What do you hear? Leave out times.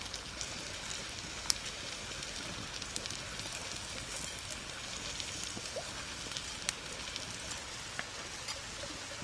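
Prawns sizzling on a hot stone slab over a wood fire, with the fire crackling.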